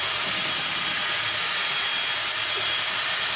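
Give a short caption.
Cordless drill running flat out with its trigger held all the way down, spinning a mixer beater through heavy whipping cream in a bowl. A loud, steady whirring hiss with a thin high whine over it, unchanging in speed.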